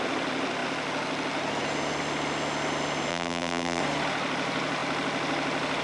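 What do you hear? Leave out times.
Wood-Mizer LT50 Wide portable band sawmill's engine running steadily at speed.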